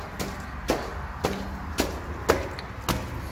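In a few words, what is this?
footsteps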